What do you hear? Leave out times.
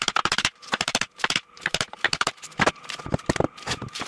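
A quick, irregular run of sharp knocks and clicks from tools working wood.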